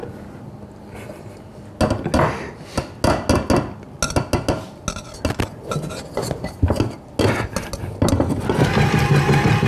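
A metal utensil scraping and clinking against a stainless steel mixing bowl as a soft butter mixture is scraped out into a small ceramic bowl, in irregular knocks with one sharper clank. Near the end a steady motor hum starts as the stand mixer runs.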